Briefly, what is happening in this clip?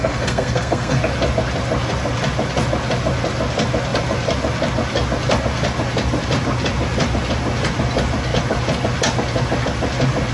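Kenmore Ultra Fabric Care top-load washing machine running through its cycle: a steady motor hum with hiss and scattered small clicks.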